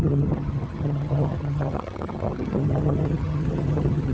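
A 2022 Mazda MX-5 Miata RF's 2.0-litre four-cylinder engine with a new aftermarket exhaust, running under way as heard from inside the cabin. Its steady note drops away briefly about halfway, then comes back. Heavy wind buffeting on the microphone runs over it.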